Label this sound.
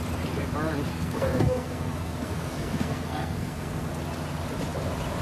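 boat motor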